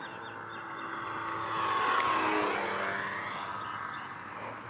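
O.S. 65LA two-stroke glow engine of an RC UFO model airplane making a flyby. It grows louder to a peak about two seconds in, then its pitch drops and it fades as the plane passes.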